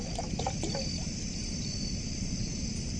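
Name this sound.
pouring water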